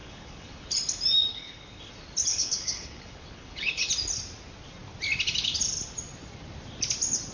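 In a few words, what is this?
chickadee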